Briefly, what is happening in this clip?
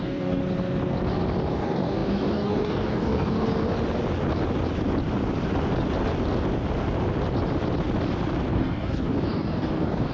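Heavy wind rush over the microphone of a moving motorcycle, with its engine audible underneath.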